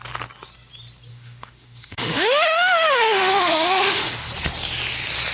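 A single long wavering cry, about two seconds in: it rises quickly, then wobbles and slowly falls in pitch over about two seconds.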